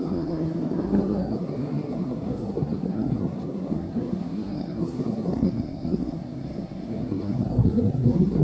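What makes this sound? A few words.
thunder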